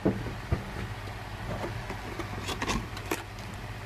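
A few light knocks of a wooden spoon against a metal cooking pot as fish pieces are pushed into the seafood, over a steady low hum with a faint hiss.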